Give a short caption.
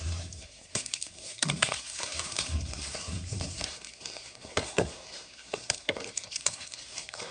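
Reformed chalk crumbs and chunks crunching and crackling as bare hands squeeze and crush them.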